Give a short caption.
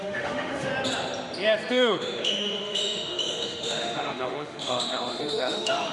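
Indoor basketball game in an echoing gym: sneakers squeaking repeatedly on the hardwood floor, players shouting to each other, and a basketball bouncing.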